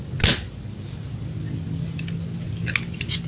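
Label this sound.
air rifle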